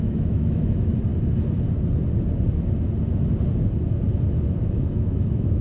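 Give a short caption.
Steady low road-and-engine rumble of a car driving along.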